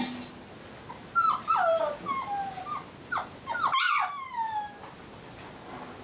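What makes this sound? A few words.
puppy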